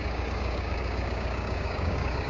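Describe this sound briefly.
Bull SD 76 backhoe loader's diesel engine running as the machine drives, growing gradually louder as it comes closer.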